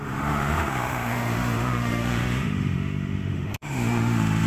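Motocross dirt-bike engine running hard under throttle, its pitch rising and falling as the rider works it around the dirt track. The sound breaks off for an instant just before the end, then the engine carries on.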